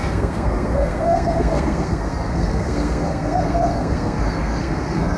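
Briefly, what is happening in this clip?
A dove cooing.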